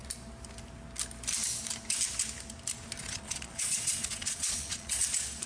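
Ratchet strap being tightened: the handle is worked back and forth and the pawl clicks over the spool's teeth as the webbing winds on, with two longer runs of quick clicking about a second in and again about three and a half seconds in.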